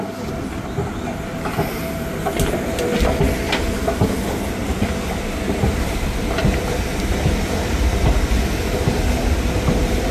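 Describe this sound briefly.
Kone escalator running: a steady low mechanical rumble with a faint, even hum and a few scattered clicks.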